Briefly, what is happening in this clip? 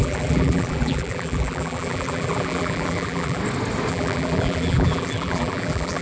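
A vehicle driving over an unpaved road: a steady low rumble with frequent bumps and thumps from the rough surface.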